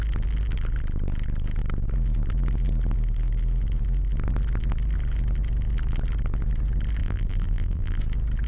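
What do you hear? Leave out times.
Heavy wind rumble on an action camera's microphone from a vehicle moving along a broken, potholed road, with the engine running underneath and frequent knocks and rattles as it goes over the bumps.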